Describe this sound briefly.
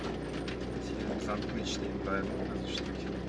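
Mercedes-Benz truck camper's engine running steadily while driving along a rough sandy track.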